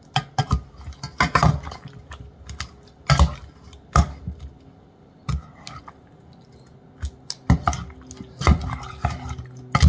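Silicone-tipped metal tongs tossing bok choy in a stainless steel pot: irregular sharp clicks and knocks of the tongs against the pot and each other.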